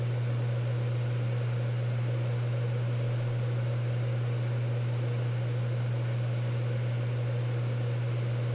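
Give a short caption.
A steady low hum with a faint even hiss underneath, unchanging throughout, with no other sounds.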